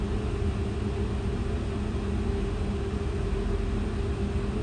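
Steady machinery hum: a constant low drone with a couple of faint steady tones, and no strokes or changes.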